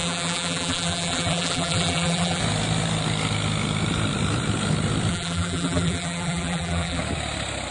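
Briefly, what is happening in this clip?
Eicher 380 tractor's diesel engine running steadily as it puddles a flooded paddy field on cage wheels.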